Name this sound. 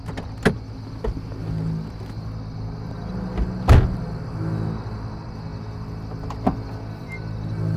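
car door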